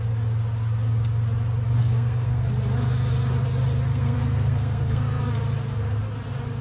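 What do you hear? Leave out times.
Honeybees buzzing in a steady hum around a hive under a robbing attack. Now and then a single bee flies close past, its buzz rising and falling in pitch.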